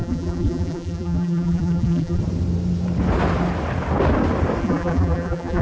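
Thunderstorm: steady rain with a low rolling rumble of thunder, swelling into louder thunderclaps about three to four seconds in and again near the end.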